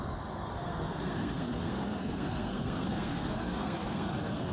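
Small titanium canister gas stoves burning at full flame, one heating a moka pot, with a steady rushing hiss that grows slightly about a second in and then holds.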